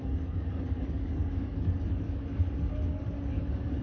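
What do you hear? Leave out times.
Heritage tram running along the track, heard from on board.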